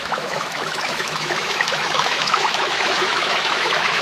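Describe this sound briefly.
Steady rush of running, splashing water.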